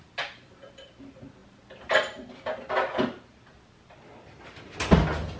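Irregular clicks and knocks of hand tools being picked up and handled on a workbench, with a louder dull thump about four and a half seconds in.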